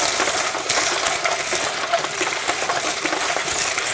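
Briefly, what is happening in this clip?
Peanuts being shelled in a hand-cranked Universal Nut Sheller: the pods crack and rattle between the concrete rotor and stator as the crank is turned, a steady dense crackle of many small clicks, while shelled nuts and hulls pour out into a bucket.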